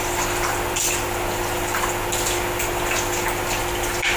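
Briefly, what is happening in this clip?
Wet squishing and small clicks of raw chicken pieces being stirred in a sticky soy-sauce marinade in a ceramic bowl.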